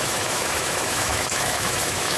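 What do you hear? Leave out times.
Chicken livers and onions sizzling and crackling in a very hot frying pan as boiling water is poured in over them.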